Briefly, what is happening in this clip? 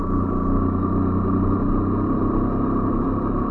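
Yamaha motorcycle's engine running steadily at low road speed, with road and wind noise.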